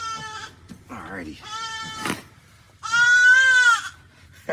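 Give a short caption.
Baby goats bleating.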